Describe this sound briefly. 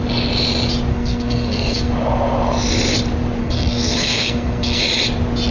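Aerosol carburetor cleaner sprayed in about seven short hissing blasts through a small-engine carburetor's body and jet, the later blasts the loudest, to flush debris out of its ports and passages.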